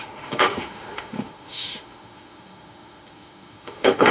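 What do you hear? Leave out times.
Small clicks and snaps of a fine wire being worked with a small hand stripping tool.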